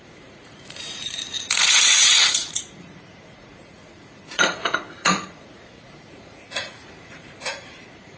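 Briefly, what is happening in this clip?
Dry chickpeas, moong beans, moth beans and fenugreek seeds poured from small glass bowls into a stainless-steel bowl.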